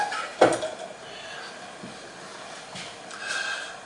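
Two brief knocks as a small compressor control box is handled on a table, then quiet room tone.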